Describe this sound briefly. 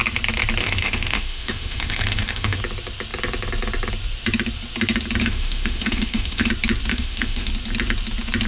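Continuous fast typing on an NK87 Entry Edition mechanical keyboard fitted with lubed and filmed Holy Panda tactile switches, Durock V2 stabilisers and a foam-modded case: a steady stream of keystrokes.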